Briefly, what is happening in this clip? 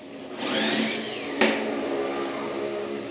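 Electric hand drill boring a small bit into a wooden board.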